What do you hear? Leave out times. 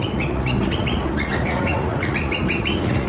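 Caged canaries chirping and twittering in quick short notes without a break, over a steady low hum.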